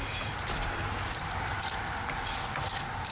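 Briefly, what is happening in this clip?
Electrical tape being wound by hand around an engine wiring harness: scattered small clicks, crinkles and rubbing of the tape and wires.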